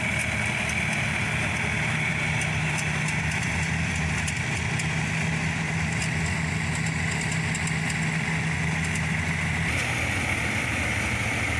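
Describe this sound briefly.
Combine harvester's engine and threshing machinery running steadily at working speed in a muddy paddy field.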